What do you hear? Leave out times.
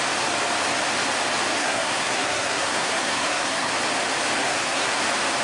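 Steady rushing and churning of a river cruise ship's wake as the water boils up behind the stern, with a faint steady hum underneath.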